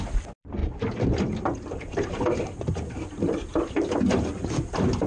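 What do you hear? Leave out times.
Irregular knocks, taps and clunks on the aluminium hull of a small dinghy, picked up close by a camera resting on the boat floor.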